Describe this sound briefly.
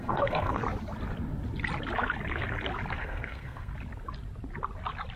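Kayak moving across calm water.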